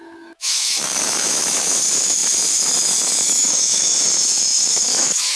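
Angle grinder with an abrasive cut-off disc cutting through a steel flat bar clamped in a vise: a steady, loud hissing grind with a high whine. It starts abruptly about half a second in.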